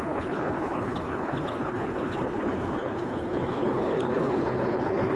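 Heritage diesel locomotive approaching out of sight, its engine noise growing steadily louder, with a thin whine rising in pitch.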